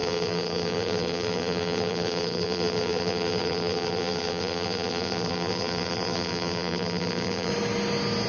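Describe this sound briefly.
Limtech Centaurus CNC router spindle running and milling ABS plastic sheet: a steady whine in several pitches over a loud rushing noise.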